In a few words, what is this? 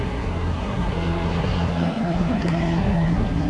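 boat engine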